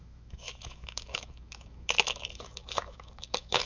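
Light handling noise of small objects on a tabletop: scattered small clicks, with a short cluster of crinkly crackling about two seconds in.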